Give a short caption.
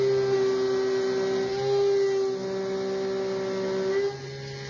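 A Taig CNC mill with a BT30 spindle and 1200 W motor is milling metal with a half-inch three-flute end mill at about 7800 RPM, giving a loud, steady, pitched cutting whine.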